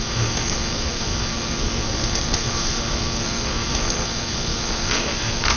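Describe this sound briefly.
Computer mouse clicks, several in close pairs like double-clicks, over a steady low hiss.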